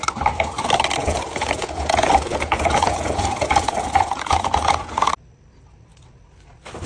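A stick stirring thick liquid resin in a metal tin, scraping and clicking rapidly against the tin's sides and bottom for about five seconds, then cutting off abruptly.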